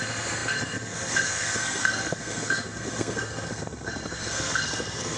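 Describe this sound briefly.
A BNSF diesel-hauled freight train rumbles past at track level.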